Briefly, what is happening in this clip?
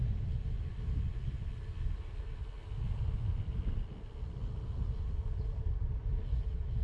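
Wind buffeting the microphone of a bicycle-mounted or body-worn camera while riding: a loud, uneven low rumble with a faint steady hum above it.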